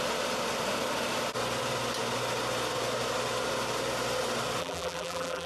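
Steady background hum and hiss, like a fan or similar machine running, with one faint click about halfway through.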